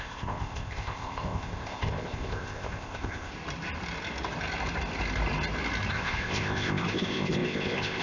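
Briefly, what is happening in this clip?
Model railway train running along the layout's track.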